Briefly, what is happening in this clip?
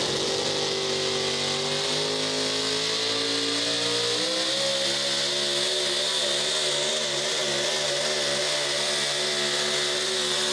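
A Ford-bodied four-wheel-drive pulling truck's engine making a pull.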